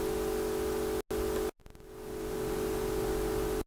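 A steady background hum of several tones, broken by sudden dead-silent gaps about a second in, a little later, and again near the end.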